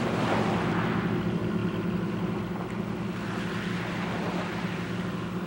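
Surf washing over rocks, swelling twice, over the steady low hum of a fishing boat's engine.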